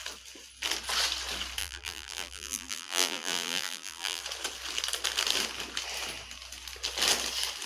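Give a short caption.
Crinkling and rustling of the clear plastic packaging on sarees as they are handled and unwrapped, coming and going in spells with short clicks and knocks of the cardboard saree boxes.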